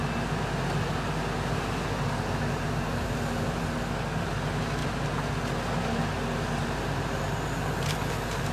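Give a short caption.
Volvo tracked excavator's diesel engine running steadily as it works on a demolition site.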